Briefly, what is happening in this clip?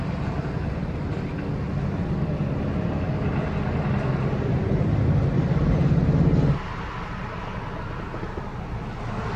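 Highway traffic passing close by: pickup trucks, one towing a large trailer, and cars drive past with engine and tyre noise that swells and fades with each vehicle.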